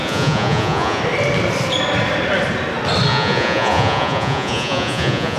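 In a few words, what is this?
buzzer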